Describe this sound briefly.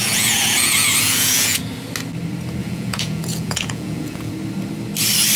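Electric drill boring a bolt hole down through a stack of wooden boards.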